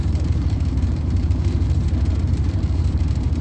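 Bristol K5G double-decker bus's Gardner five-cylinder diesel engine running steadily under way, a loud, even low rumble heard from inside the saloon.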